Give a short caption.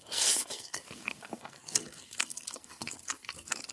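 Close-miked chewing and wet mouth sounds of eating spicy instant ramen soaked with rice and tuna.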